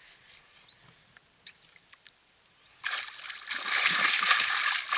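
A hooked pike thrashing at the surface, with loud splashing that starts about three seconds in and goes on to the end.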